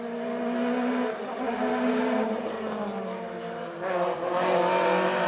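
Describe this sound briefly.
Rally car engine on a special stage, its revs climbing and dropping in steps through gear changes as it accelerates and grows louder.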